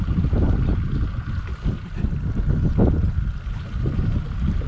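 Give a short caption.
Wind buffeting the microphone on an open fishing boat: a loud, uneven low rumble.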